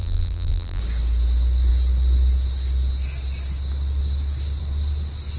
埔里鎮桃米里, Nantou County - In Bed and Breakfasts
Bird calls, Cicadas sound, Frog calls